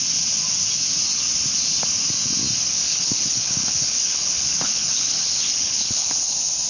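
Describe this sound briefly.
A dense chorus of cicadas buzzing steadily at a high pitch.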